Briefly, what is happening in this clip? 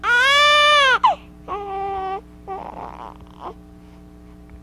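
Newborn baby crying: soft fussing.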